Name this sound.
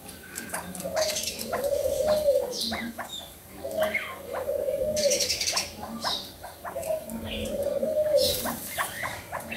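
chukar chick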